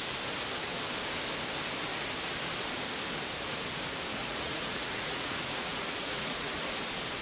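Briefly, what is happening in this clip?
Category three hurricane's wind and driving rain.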